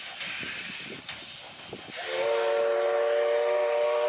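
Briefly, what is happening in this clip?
Steam locomotive pulling away.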